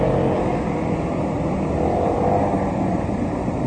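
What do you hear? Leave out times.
Street traffic: a steady low rumble of motor vehicles passing, with engines accelerating past a couple of times.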